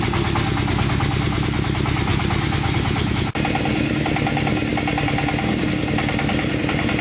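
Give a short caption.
An engine running steadily.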